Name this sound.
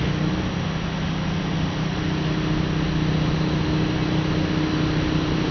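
diesel locomotive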